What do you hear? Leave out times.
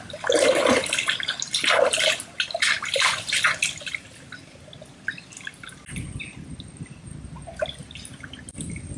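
Stream water splashing as a banded snake is grabbed and handled by hand in the water.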